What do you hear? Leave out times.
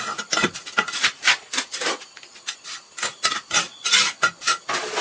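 Bricklaying with a steel trowel: irregular scrapes of the trowel spreading and cutting cement mortar, mixed with knocks and clinks as clay bricks are set and tapped into place.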